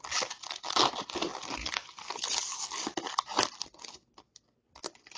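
Foil wrapper of a Panini Absolute football card pack being torn open and crinkled: dense crackling for about four seconds, then a few short crinkles near the end.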